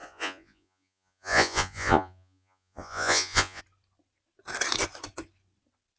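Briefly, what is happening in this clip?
Sugarcane being bitten and chewed close to the microphone.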